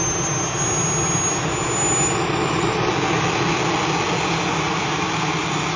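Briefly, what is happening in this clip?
1:5 scale BVM L-39 Albatross model jet's miniature turbine engine running. It makes a steady rushing roar under a high whine that climbs and drops in pitch several times.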